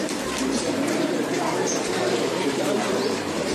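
Open-air market ambience: a steady murmur of background voices with birds calling, including two short high chirps, one near the start and one about one and a half seconds in.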